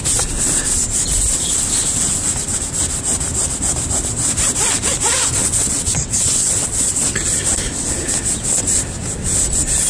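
Cloth with polishing compound rubbed back and forth by hand over a boat's fibreglass surface, a run of short scrubbing strokes, to polish off old sticker residue.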